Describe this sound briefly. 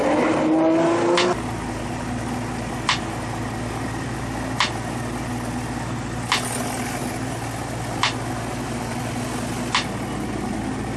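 A car engine revving.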